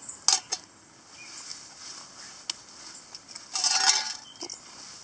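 A metal spoon knocking and scraping against a steel canteen cup of milk: a couple of sharp clicks early, one more click, then a short ringing metallic rattle about four seconds in.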